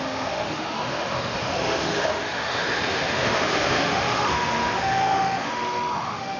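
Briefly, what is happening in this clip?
Motor scooter engine passing close by.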